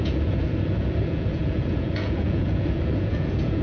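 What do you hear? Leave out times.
Pot of water at a rolling boil on a gas burner, a steady low rumble, with a few light clicks of metal tongs against a wok.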